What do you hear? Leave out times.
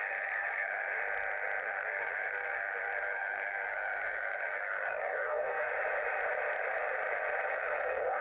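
Yaesu FT-857D receiver audio in upper sideband.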